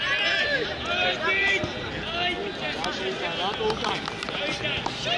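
Young footballers' voices shouting and calling across an outdoor pitch during a match, with a few sharp knocks among them.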